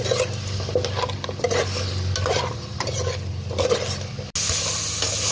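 Metal ladle stirring pork bones frying in oil in a metal pot: a run of scrapes and clacks against the pot over a steady sizzle. About four and a half seconds in there is a sudden break, after which the sizzle is louder and steadier.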